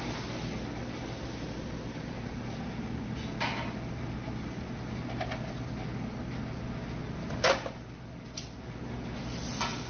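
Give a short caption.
Commercial kitchen work noise: metal pans, bowls and utensils clattering and clinking in scattered knocks.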